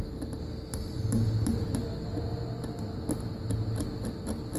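Light, irregular clicks and taps of small repair tools against an iPhone 5S being worked on, about a dozen in five seconds, over a steady faint hum.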